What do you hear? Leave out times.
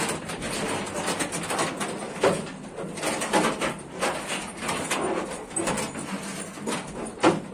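Cattle barn sounds: a dense, irregular run of clicks, knocks and rustles, with no let-up.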